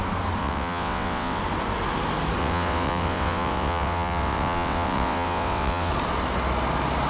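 Steady urban road-traffic noise: a low rumble and hiss of cars on a city intersection, with no single engine standing out. It starts just after a cut from dead silence and cuts off to silence again about a second before the end.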